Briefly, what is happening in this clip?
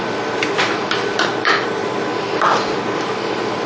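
A wooden spoon scraping sour cream out of a cup and spreading it, with a few sharp knocks of spoon and cup.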